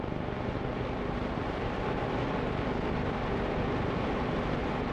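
A steady rushing drone with a faint low hum. It grows louder over the first two seconds, then holds level.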